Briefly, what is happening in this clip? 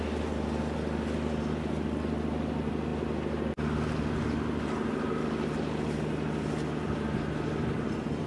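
Ship's diesel engine running steadily, a low droning hum with a throb that swells and fades slightly.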